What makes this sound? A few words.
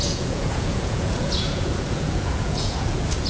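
bird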